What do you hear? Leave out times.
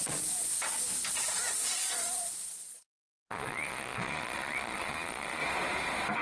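Steam hissing steadily from a GWR Manor class 4-6-0 steam locomotive.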